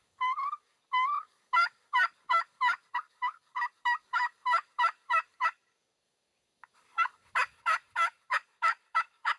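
Friction pot turkey call worked with a striker, yelping: a few slower single notes, then a fast run of yelps about four a second, a pause of about a second, and a second fast run of yelps.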